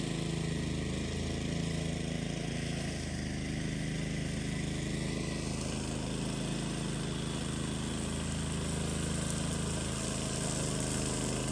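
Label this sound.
brush mower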